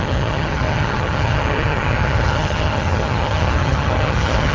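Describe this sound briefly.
Jet airliner's engines running steadily with a loud rushing roar and a deep rumble underneath.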